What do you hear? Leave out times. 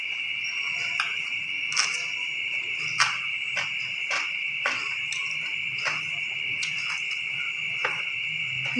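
Steady, high-pitched insect trill throughout, with scattered clicks and crunches of eating fried rice and fried chicken by hand from a glass plate.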